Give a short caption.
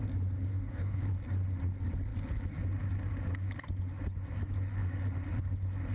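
Wind buffeting the microphone of a camera on a road bike at race speed: a loud, steady low rumble with rushing noise above it.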